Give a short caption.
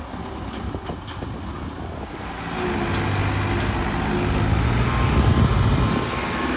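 Ford 3610 tractor's three-cylinder diesel engine running under load as it pulls a loaded sugarcane trolley, its note rising and falling.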